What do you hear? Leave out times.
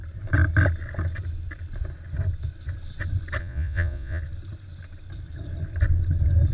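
Wind buffeting the microphone in uneven gusts, over water lapping and slapping against a plastic kayak hull on open sea.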